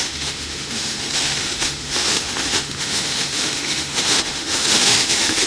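A thin plastic bag crinkling and rustling in irregular bursts as hands rummage through oilcake (zhmykh) bait inside it, louder in the second half.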